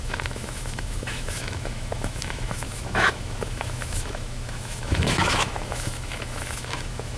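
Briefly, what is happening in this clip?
Fingers working fine white powder: soft scratching and small crunching clicks.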